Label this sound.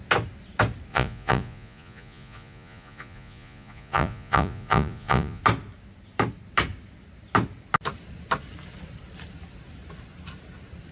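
tool blows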